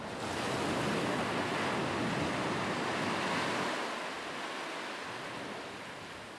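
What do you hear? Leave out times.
Ocean surf: waves breaking and washing ashore.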